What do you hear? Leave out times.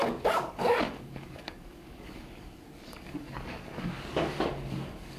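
Nylon backpack pocket being zipped shut.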